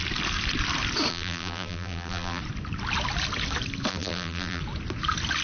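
Water pouring and splashing off a hoop crab lift net as it is raised out of a river, and sloshing around a wading person, with a couple of light knocks.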